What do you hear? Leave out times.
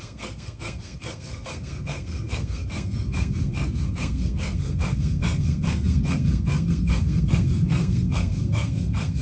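Two people doing Kundalini breath of fire: rapid, evenly paced breaths pumped through the nose, with a sharp exhale on each stroke.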